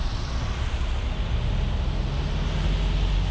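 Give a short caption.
A vehicle driving along a road.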